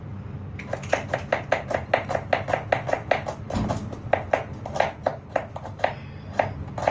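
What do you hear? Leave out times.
Kitchen knife chopping red onions on a plastic cutting board: a few scattered knife strikes.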